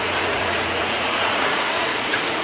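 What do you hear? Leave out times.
Steady, even background hiss with a few faint ticks; no distinct chopping or knocking.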